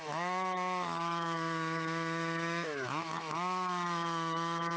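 Gas chainsaw running at high revs while ripping lengthwise along a log. Its engine note holds steady but dips and recovers briefly a few times, near the start and again around three seconds in.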